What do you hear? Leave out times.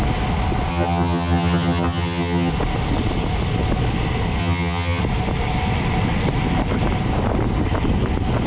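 Steady rush of wind over a bike-mounted camera's microphone, with tyre noise on asphalt, as a road bicycle rolls along at speed.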